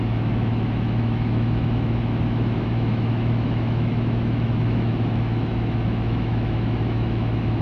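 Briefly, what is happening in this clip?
Van's RV-7's UL Power engine and propeller in flight, heard inside the cockpit as a steady, unchanging drone with a strong low hum and a haze of airflow noise.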